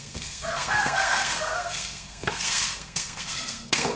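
Plastic bubble-wrap packaging rustling as a styrofoam box is handled, with a click near the end. A held crowing call lasting about a second sounds behind it, starting just under a second in.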